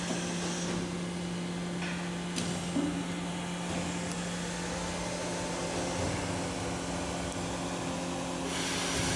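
Kuraki KBT-11WA CNC horizontal boring mill running: a steady low hum with a hiss over it, the hiss growing louder about eight and a half seconds in.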